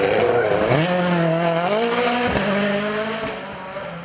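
Ford Fiesta RS WRC rally car's 1.6-litre turbocharged four-cylinder engine working hard through a hairpin: the revs drop, then climb about a second in as the car accelerates out, with a quick upshift about two and a half seconds in, and the engine fades as the car drives away near the end.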